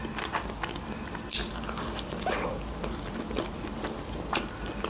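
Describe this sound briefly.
Mouth sounds of a person biting and chewing homemade mini pizza, with scattered crunchy clicks.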